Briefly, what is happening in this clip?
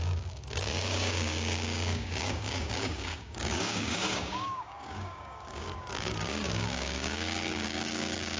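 Monster truck's supercharged, alcohol-burning engine revving hard in surges that rise and fall in pitch as the truck climbs a crushed car and stands up on its rear wheels.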